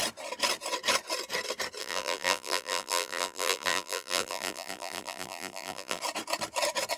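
Long-handled debarking spade scraping thick layers of old lime off the plastered infill panel of a half-timbered wall, in quick repeated rasping strokes several times a second.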